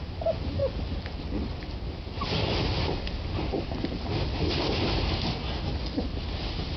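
Litter of 20-day-old Boston Lab puppies: three small squeaks in the first second, then two longer stretches of snuffling and rustling as they move about on their bedding.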